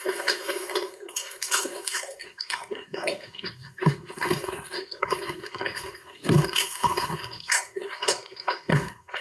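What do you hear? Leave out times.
Chewing and wet mouth sounds of someone eating kerupuk basah (temet), a soft steamed fish-and-sago cracker.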